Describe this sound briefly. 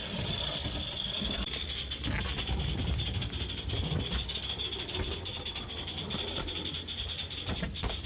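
Spirit-fired live-steam model locomotive running round a small circle of lumpy, uneven track: a steady hiss of steam, with the rattle and occasional sharp clicks of its wheels over the rails and joints.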